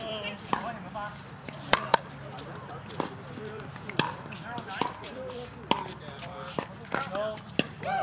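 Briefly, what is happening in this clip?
Pickleball paddles striking plastic balls: many sharp, short pops at irregular intervals from rallies on the courts.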